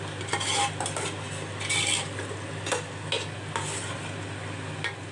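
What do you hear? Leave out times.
A perforated steel ladle stirring yogurt into frying masala in a large metal pot, scraping and clinking against the pot at irregular moments over a steady sizzle. A steady low hum runs underneath throughout.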